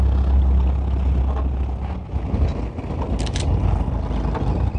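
Fishing boat's engine running with a steady low rumble, briefly lighter about two and a half seconds in, and a short sharp click about three and a half seconds in.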